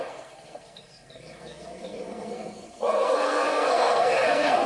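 African elephants giving loud, rough roaring calls while charging, a threat call against wild dogs that are near their calf. One call cuts off just after the start and a second runs from about three seconds in for about two seconds, with a few faint high chirps in the quieter gap between.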